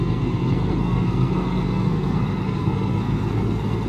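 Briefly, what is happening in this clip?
Heavy diesel trucks running close by, with engine tones that step up and down in pitch several times over continuous road and engine noise.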